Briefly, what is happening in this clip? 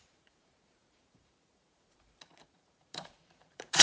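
Cordless driver spinning in short bursts as it backs out the bolts of a 2007 Suzuki RM250 cylinder's exhaust power-valve cover.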